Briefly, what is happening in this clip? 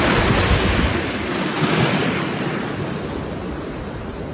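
Small waves washing in and out over shallow water at the shoreline, swelling louder a few times, with wind rumbling on the microphone.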